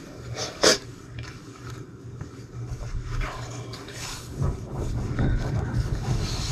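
Fabric being handled and slid about on an ironing surface, a rustling, scraping sound that grows louder from around the middle, with one sharp click about half a second in, over a steady low hum.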